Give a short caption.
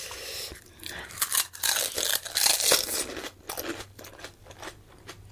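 Close-miked eating of a whole panipuri.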